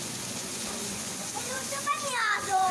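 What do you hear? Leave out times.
Heavy downpour hitting a paved street, a steady hiss of rain and running water.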